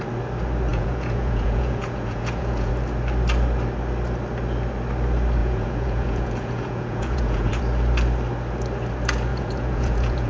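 Eating sounds: chewing and scattered small mouth and finger clicks as steamed rice is eaten by hand, over a steady low hum.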